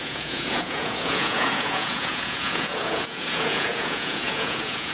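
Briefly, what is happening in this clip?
Thick beef burger patties sizzling steadily on a grill grate over open flame, their fat flaring up in the fire, with an occasional short crackle.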